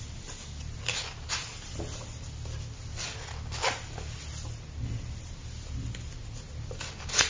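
Pages of a large hardcover comic album being turned by hand: a series of brief paper swishes and rustles, the loudest near the end, over a faint low hum.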